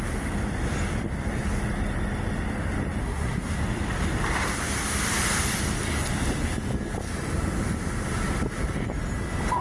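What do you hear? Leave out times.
Strong wind buffeting the microphone over choppy sea slapping against a tugboat's fendered bow and a tanker's hull, with the tug's engine humming steadily underneath.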